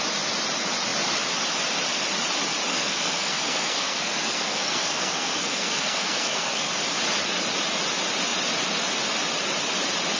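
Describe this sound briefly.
Steady rush of falling water from a waterfall and stream cascades.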